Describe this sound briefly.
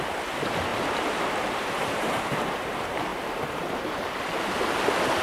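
Baltic Sea surf breaking and washing up a sandy beach.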